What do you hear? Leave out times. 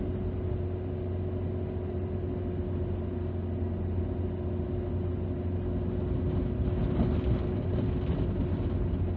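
Car engine and road noise heard from inside the cabin while driving.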